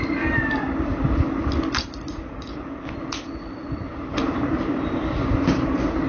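Steady low hum of room noise with a few sharp clicks and taps scattered through it, like handling of paper and pen. A brief high chirp sounds at the very start.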